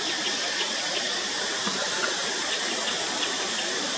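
Steady outdoor background hiss, with faint short high chirps scattered through it.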